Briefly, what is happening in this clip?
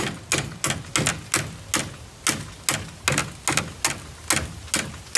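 Steady, rapid chopping.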